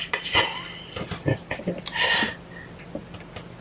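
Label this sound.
scratching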